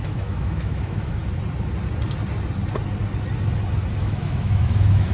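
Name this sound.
background rumble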